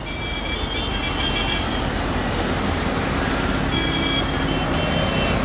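Steady road traffic noise dominated by motorcycle engines running as a group of motorbikes rides past, with a strong low rumble. A high steady tone sounds twice over it, about half a second in and again about three and a half seconds in.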